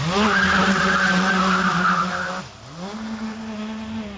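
Electric RC speed boat's motor whining under throttle: the pitch rises quickly and holds for about two and a half seconds, drops, then rises and holds again until near the end. A loud hiss rides over the first run as the boat passes close.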